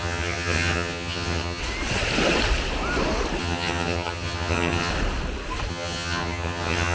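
Small Baltic Sea waves lapping and breaking on a sandy shore, a steady wash of surf, with wind buffeting the microphone.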